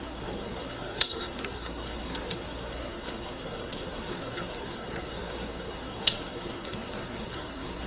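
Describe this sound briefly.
Chewing of crunchy raw cucumber slices, with a few sharp clicks of a metal fork against the plate, over a steady hum.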